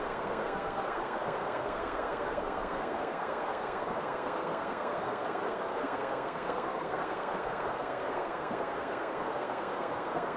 a very quick visit with the pecos river.
zoomh4npro
NM, USA